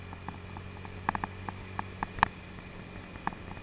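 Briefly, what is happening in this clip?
Scooter engine running steadily as it rides along.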